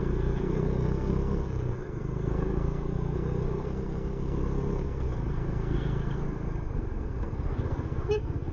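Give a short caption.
Bajaj Dominar 400 motorcycle's single-cylinder engine running steadily as the bike is ridden along the road, with slight changes in engine speed.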